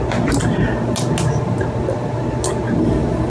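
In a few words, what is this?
vape mod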